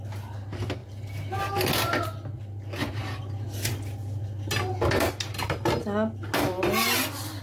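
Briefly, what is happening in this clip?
Chef's knife knocking and scraping on a wooden cutting board as fat is trimmed off a raw whole chicken.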